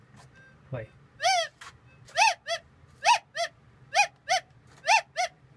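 Minelab XT 18000 metal detector giving short rising-and-falling beeps, two close together about once a second, as the coil is swept back and forth over a dug hole. This is the signal of metal under the coil.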